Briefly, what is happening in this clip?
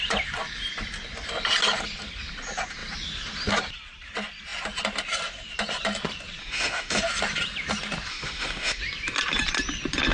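Small metal camp cookware and stove parts being handled, with scattered light clinks and knocks.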